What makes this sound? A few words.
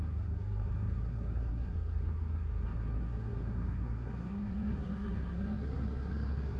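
ATV engine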